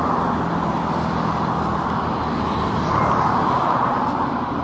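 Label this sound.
traffic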